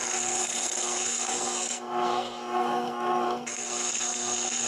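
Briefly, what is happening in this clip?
Wet grinding wheel (water-cooled whetstone grinder) running with a steady motor hum.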